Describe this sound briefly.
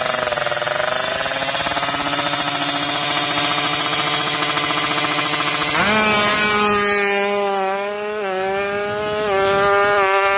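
Kawasaki Ninja two-stroke motorcycle engine running and revving hard, its pitch climbing and dropping in quick repeated rises.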